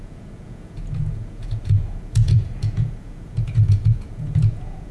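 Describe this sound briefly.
Typing on a computer keyboard.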